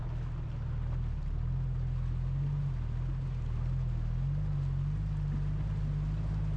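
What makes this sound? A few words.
4WD vehicle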